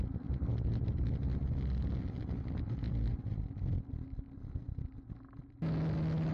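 Snowmobile engine running at trail speed, with wind on the microphone. The engine eases off and the sound grows quieter and rougher for a couple of seconds, then changes suddenly to a steady, higher engine drone near the end.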